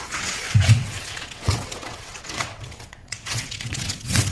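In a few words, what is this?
baking paper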